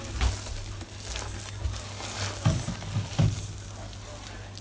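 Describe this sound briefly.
Serving spoon scooping soft, gooey chocolate cake out of a ceramic slow-cooker crock, with wet squelching and scattered knocks and scrapes of the spoon against the crock and bowl.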